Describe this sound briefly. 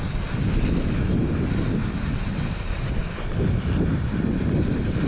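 Continuous rushing scrape of a person glissading, sliding seated down a snowfield, with wind buffeting the GoPro microphone.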